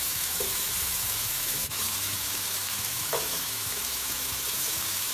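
Caul-fat-wrapped köfte sizzling on a hot enamel griddle plate over a gas stove: a steady hiss of frying fat, with a few faint touches as peppers are set down on the plate.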